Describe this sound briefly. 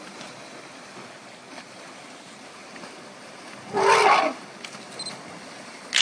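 African elephant blowing dust out of its trunk while dust-bathing.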